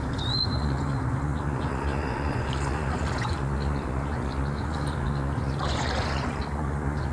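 Steady outdoor background noise with a low, even hum underneath, and a faint short high chirp under half a second in.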